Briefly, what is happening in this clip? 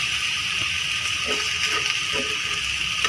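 Sugar syrup sizzling steadily in a frying pan around coated banana vadas, with a few light clicks of a metal slotted spatula against the pan.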